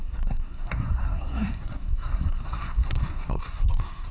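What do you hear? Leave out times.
Motorcycle riding on a rough dirt track: the engine's low rumble mixed with wind buffeting the microphone, and scattered short knocks as the bike jolts over the stony surface.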